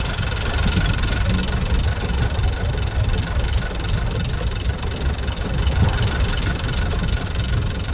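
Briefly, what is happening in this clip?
Fishing boat's engine running steadily at trolling speed, a constant low hum with a faint steady whine above it.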